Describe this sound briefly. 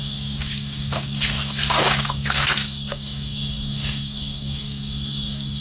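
Steady high-pitched insect chorus over a pond-side summer scene, with a faint steady low hum underneath.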